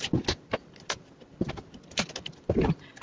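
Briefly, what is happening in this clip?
Metal planner discs clicking and clinking as they are picked from a pile and pressed one by one onto the punched edge of a discbound planner cover: a string of irregular sharp clicks.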